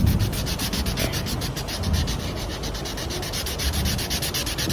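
Blue felt-tip marker rubbing on a colouring-book page in quick, even back-and-forth strokes, filling in a large area close to the microphone.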